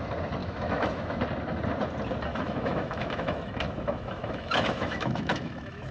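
A van's engine running as it drives slowly over a steel bridge deck, with the loose metal deck plates knocking and clanking under its wheels; several loud knocks come about four and a half seconds in as the front wheels reach the buckled plates.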